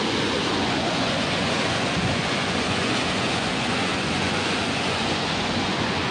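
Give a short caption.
Muddy canal water rushing and churning out beneath a gate, a steady rush of white water with no let-up.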